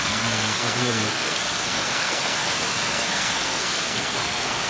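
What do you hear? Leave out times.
Steady rushing of a small waterfall and stream pouring over rocks into a pool.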